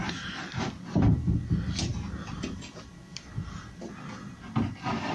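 Beech boards being stood up on edge on a bench: a few separate dull wooden knocks with some rubbing between them as each board is set down, the loudest about a second in.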